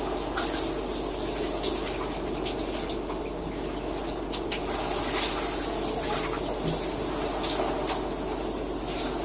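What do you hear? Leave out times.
Shower running: a steady rush of water spraying and splashing, with small irregular splashes and drips.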